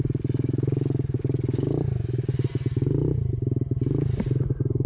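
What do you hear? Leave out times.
Minibike engine running as the bike rides a muddy trail.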